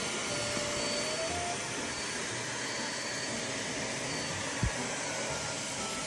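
Deerma DX115C handheld vacuum cleaner running steadily with its crevice nozzle, sucking along a floor edge. There is a single low thump about five seconds in.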